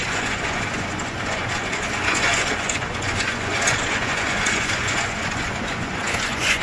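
Heavy rain heard faintly through window glass: a steady hiss with scattered sharp ticks, a cluster of them near the end.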